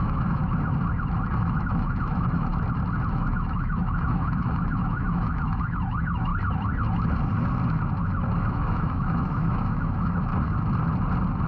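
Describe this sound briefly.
Can-Am Maverick X3 side-by-side's turbocharged three-cylinder engine running hard at steady high revs under racing load. The sound is loud and continuous.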